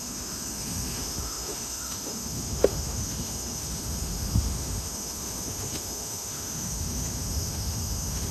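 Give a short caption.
A steady, high insect chorus.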